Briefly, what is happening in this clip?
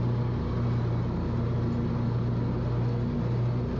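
Scag Tiger Cat zero-turn mower running steadily as it mows, its engine holding one even pitch.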